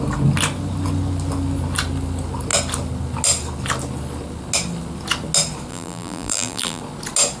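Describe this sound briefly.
A person eating curry and rice with a metal spoon from a ceramic bowl.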